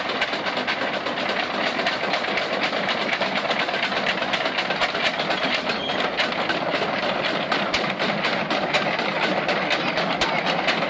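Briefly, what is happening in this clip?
Renault FT light tank, fitted with a hydraulic drive in place of its original engine, moving past close by. A motor runs steadily under a fast, even clatter from the running gear.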